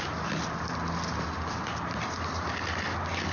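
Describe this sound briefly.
Gloved hands pressing and working potting soil around flower cuttings, with scattered small crackles and soft rustles.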